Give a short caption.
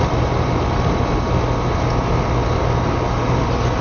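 Air-conditioning system running: a steady mechanical hum and rush of air.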